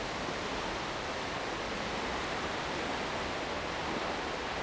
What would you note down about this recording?
Waves and tides, Zoom H2n MS+XY